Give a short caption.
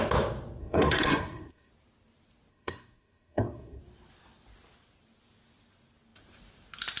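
Hammer tapping on workbench parts.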